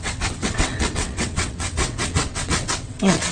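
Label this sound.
paintbrush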